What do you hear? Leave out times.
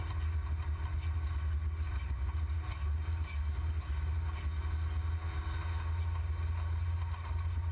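Off-road vehicle's engine and drivetrain running, a loud, steady low drone, heard from a camera mounted under the chassis by the rear axle.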